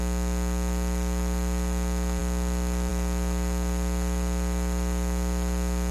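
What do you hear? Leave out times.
Steady electrical mains hum: a low, even buzz with a ladder of higher overtones and a faint hiss, unchanging in pitch and level.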